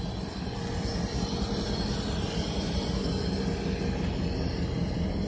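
Diesel-electric freight locomotive idling: a steady low engine rumble with a constant hum, heard close beside the locomotive's trucks and fuel tank.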